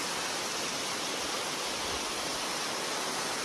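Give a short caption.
Shallow, rocky mountain river rushing over rapids.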